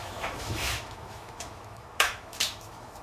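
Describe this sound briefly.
Knife peeling cassava roots by hand: irregular scraping and cutting clicks as the peel is pried off.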